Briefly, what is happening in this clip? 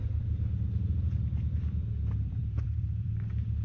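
Side-by-side UTV engine running as the machine comes down a dirt trail.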